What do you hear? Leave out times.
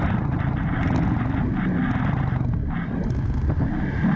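Motorcycle on the move: steady engine and road noise, with wind rushing over the camera's microphone.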